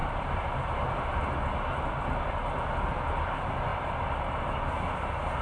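Steady running noise of a moving train heard from aboard: wheels rolling on the rails and rushing air, with no distinct clicks or changes.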